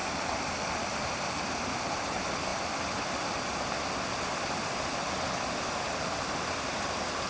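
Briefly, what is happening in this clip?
Wide, curtain-like waterfall, about 10 m high and 20 m across, heard close up: a loud, steady rush of falling water.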